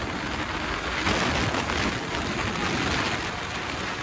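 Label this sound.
motorcycle wind noise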